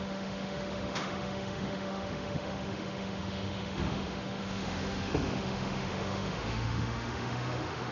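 A vehicle engine running close by, a steady hum whose note steps lower about six and a half seconds in, with a couple of sharp clicks over it.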